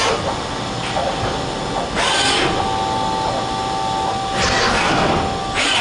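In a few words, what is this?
machining center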